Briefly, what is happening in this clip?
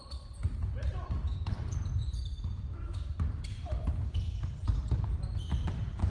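Basketball game play in an echoing gym: a ball dribbling and bouncing on the court in irregular knocks, with players' shouts and brief high squeaks now and then.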